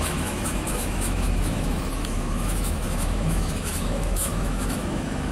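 A pen writing on paper held on a clipboard: faint scratching in short, irregular strokes.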